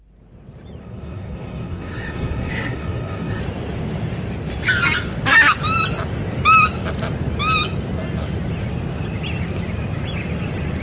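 White-fronted goose calling in flight at close range: a run of about five loud, high, yelping calls between about four and a half and eight seconds in, with fainter calls before and after. Steady wind noise underneath.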